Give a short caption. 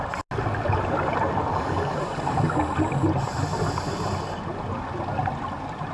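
Underwater sound picked up by a GoPro in its housing on the sea bed: a steady crackling hiss.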